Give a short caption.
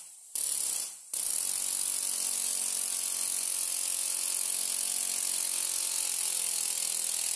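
Miniature two-stroke piston engine running fast on carbon dioxide gas from dry ice subliming in a bottle, a rapid, high mechanical buzz with a hiss of gas.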